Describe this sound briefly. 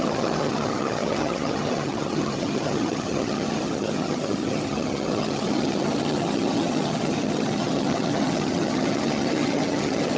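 Ocean surf breaking on a sandy beach, a steady rushing roar.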